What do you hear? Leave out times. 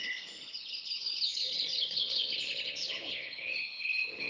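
Several birds singing and calling over one another, with many high chirps and trills and, now and then, lower pulsing calls.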